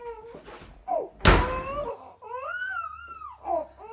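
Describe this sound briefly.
A person crying in long, high wails that rise and fall.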